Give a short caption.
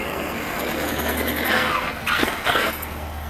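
Traxxas X-Maxx 8S RC monster truck.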